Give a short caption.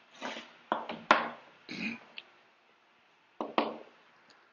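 Chalk writing on a blackboard: a string of sharp taps and short scratches at irregular strokes.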